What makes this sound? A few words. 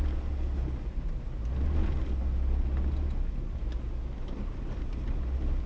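vehicle engine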